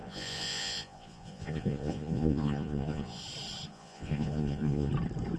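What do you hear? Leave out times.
Scuba diver breathing through a demand regulator.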